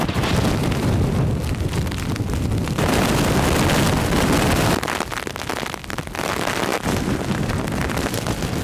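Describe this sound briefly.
Hurricane-force wind gusting and driving heavy rain, buffeting the microphone with a loud, low rumble.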